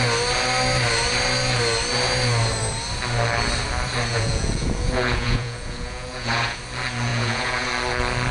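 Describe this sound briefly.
Align T-Rex 450 Pro electric RC helicopter in flight: the whine of its brushless motor and spinning rotor blades.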